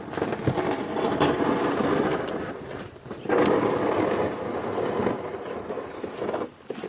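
Someone climbs into the bow of a jon boat from a gravel bank: feet crunch and shuffle, and the hull knocks and scrapes under hands and feet, in two busy spells with scattered knocks after.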